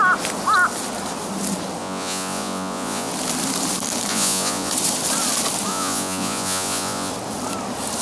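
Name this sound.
bird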